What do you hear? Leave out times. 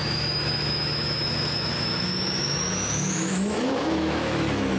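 Duramax V8 turbo-diesel being revved, its turbocharger giving a loud, jet-like whistle.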